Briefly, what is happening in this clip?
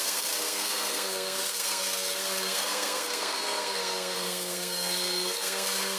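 Goblin bagless upright vacuum cleaner running on carpet, pushed forward and back over dirt. It is a steady motor hum with a thin high whine.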